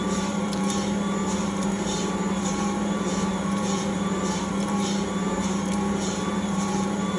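Ankarsrum Original Assistant stand mixer running steadily as its rotating stainless steel bowl kneads pizza dough: a constant motor hum with a soft pulse repeating about twice a second.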